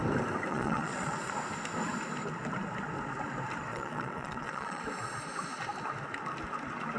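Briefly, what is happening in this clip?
Steady, muffled underwater noise picked up through a camera's waterproof housing.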